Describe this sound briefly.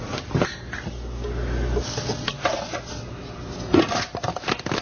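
Clinks and knocks of kitchen containers and utensils being handled as sugar and cilantro go into a food processor bowl.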